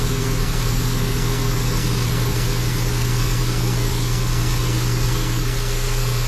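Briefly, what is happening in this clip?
CNC machining center finish-boring a cylinder bore in an aluminum LS engine block with a single-insert boring head under flood coolant.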